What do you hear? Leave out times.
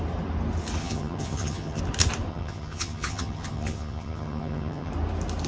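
Black plastic parcel wrapping crinkling and rustling under the hands as a paper shipping label is pressed and smoothed onto it.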